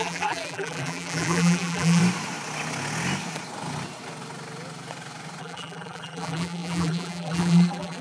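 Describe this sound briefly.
Toyota Hilux engine revving up and falling back again and again as the 4WD works up a rutted, muddy hill.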